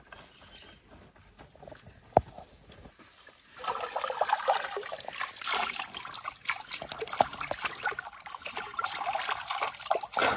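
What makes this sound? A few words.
water splashing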